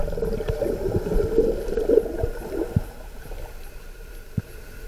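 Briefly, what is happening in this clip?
Underwater water noise.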